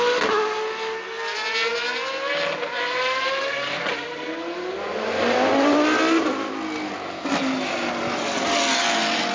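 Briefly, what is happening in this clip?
Several open-wheel single-seater racing cars lapping at speed, high-revving engines overlapping, each climbing and dropping in pitch through gear changes and as it passes.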